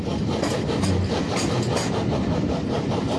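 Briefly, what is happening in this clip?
A passenger carriage in motion, heard close to its open window: a steady rumble of steel wheels on the rails with a run of repeated clicks over the rail joints.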